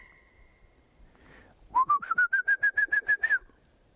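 A bird calling close by: a fast run of about a dozen short, loud notes, about eight a second, rising in pitch at first and then holding level for about a second and a half.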